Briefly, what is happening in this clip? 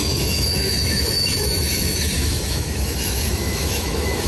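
Cars of a long freight train rolling past, their wheels squealing on a curve in high, wavering tones over a steady low rumble.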